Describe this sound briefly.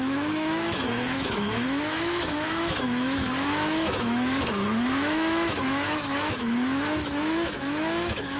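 Toyota Supra drift car doing smoky donuts.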